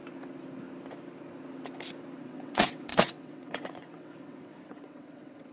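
Plastic roofing tiles clicking and knocking as they are handled and set in place, with two loud sharp knocks about two and a half seconds in, over a steady low hum.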